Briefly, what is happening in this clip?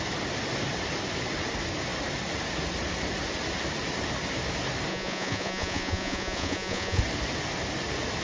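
Steady rush of running water, even and unbroken throughout.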